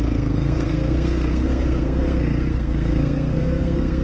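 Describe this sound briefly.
Honda CRF230F dirt bike's single-cylinder four-stroke engine running at low trail speed, its note dropping and rising a few times as the throttle changes. A few faint clicks over the engine.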